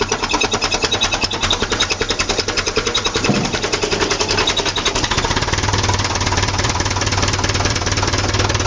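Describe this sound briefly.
Scattered clicks and knocks.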